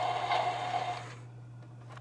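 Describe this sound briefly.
Battery-powered toy shinkansen train running on its plastic track, a steady whirring of its small electric motor and gears with light clicking.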